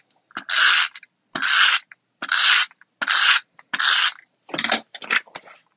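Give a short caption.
Adhesive tape runner being pulled across the back of a sheet of card-stock paper in about seven even scraping strokes.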